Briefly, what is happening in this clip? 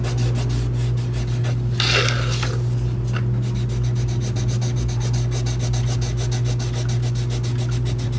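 Colored pencil scratching rapidly back and forth on paper as a large area is shaded in.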